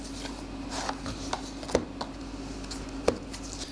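Hands handling an SSD's cardboard and plastic retail packaging: rubbing and scraping with scattered light clicks, two sharper ones about two seconds in and just after three seconds, over a steady low hum.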